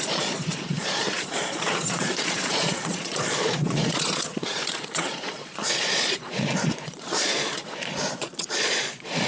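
Mountain bike (2019 Giant Stance 2) rolling along a dirt singletrack: tyre noise on the dirt with frequent rattles and knocks from the bike over bumps, a louder patch of knocking about three and a half to four and a half seconds in.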